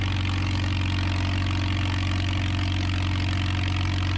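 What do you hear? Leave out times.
Farmall M tractor's four-cylinder engine running steadily under heavy load as it drags a weight-transfer pulling sled, with a deep, even drone that neither bogs down nor dies.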